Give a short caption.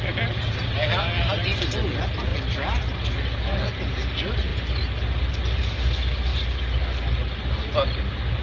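Steady low rumble of a fishing boat's engine, with faint, indistinct voices of people on deck.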